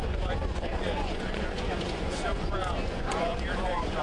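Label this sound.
wind noise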